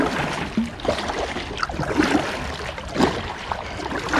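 Kayak paddling: a double-bladed paddle dipping into the water on alternate sides, with splashing and dripping off the blades.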